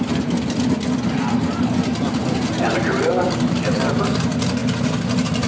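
Steady low rumble of drag-race car engines running at the strip, with brief voices about two and a half seconds in.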